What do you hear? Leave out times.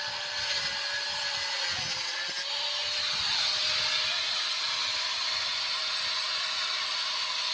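Handheld electric angle grinder with an abrasive cut-off disc cutting through steel rebar, a continuous high motor whine over the hiss and rasp of the disc in the steel. The motor's pitch sags under the load of the cut and rises again as it runs freer.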